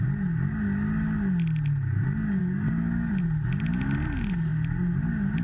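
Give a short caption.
Turbocharged Yamaha Multi Purpose snowmobile engine running under way, its revs rising and falling again and again as the throttle is opened and eased.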